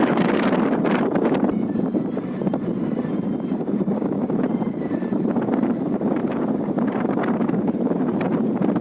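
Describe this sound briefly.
Road and wind noise heard from inside a moving car.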